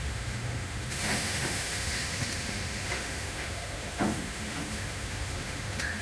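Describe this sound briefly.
Marinated jerk chicken sizzling on a hot grill grate as pieces are laid down, with a few short knocks and clatters as they are set on the grate.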